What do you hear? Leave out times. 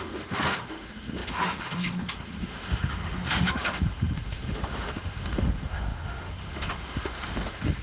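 Toyota Tacoma pickup's engine running low and steady as the truck crawls over rock.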